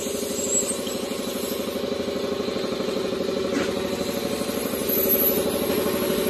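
Small engine idling steadily with a rapid, even pulse.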